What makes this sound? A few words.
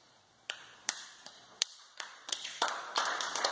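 applause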